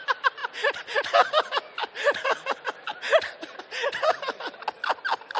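A man laughing hard into a close microphone: a long unbroken run of short pitched 'ha' bursts, several a second.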